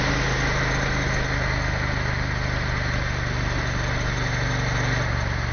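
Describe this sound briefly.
Triumph Bonneville T120's parallel-twin engine running steadily under way.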